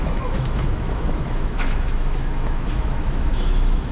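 Steady low rumble of a car, with a few light clicks.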